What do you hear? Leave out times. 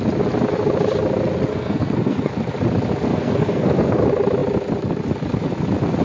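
Two sendaren kite hummers, mica ribbons stretched on bamboo bows, droning together in the wind: a steady, rapidly pulsing buzz held on one pitch.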